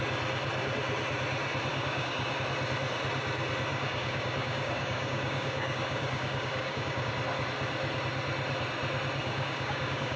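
Workshop air compressor running steadily, a low pulsing hum, supplying air for suction that draws the dirty carbon-cleaner liquid out of the cylinders through the spark-plug holes.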